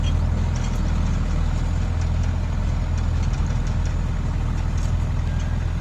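Small tractor's engine running steadily as it pulls a bed-forming implement through the soil.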